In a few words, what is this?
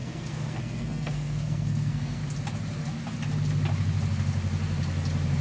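engine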